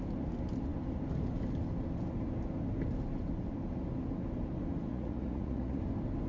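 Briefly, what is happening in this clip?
Tractor-trailer heard from inside the cab at highway speed: a steady low engine drone and road rumble with no change in pace.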